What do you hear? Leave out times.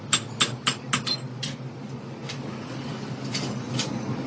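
Stick welding brackets onto a steel air-compressor tank: the arc crackles with sharp irregular pops and runs of quick clicks, over a steady low hum.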